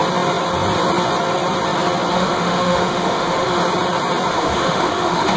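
Steady background hiss with a faint low hum, unchanging throughout: room tone with no distinct event.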